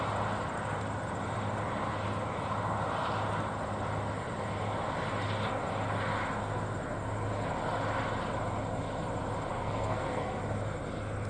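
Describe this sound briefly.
New Holland CR9040 combine running steadily as it harvests soybeans.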